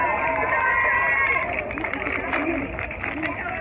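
Background chatter of several voices over a steady hum of outdoor noise, with a sharp click about two and a half seconds in.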